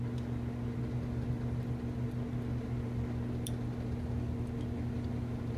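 Steady low electrical hum, with one short click a little past halfway from the small relay on the capacitor tester's circuit board as it switches the test between the two capacitor posts.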